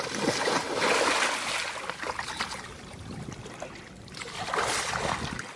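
Water splashing and sloshing as a man moves through a shallow, muddy pool, in two bouts: one starting just after the beginning and another about four and a half seconds in.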